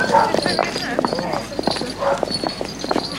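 A group of people walking and talking quietly: a run of sharp, irregular clicks and clacks, with indistinct talk among them.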